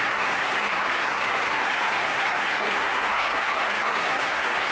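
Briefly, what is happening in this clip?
Large concert-hall audience applauding.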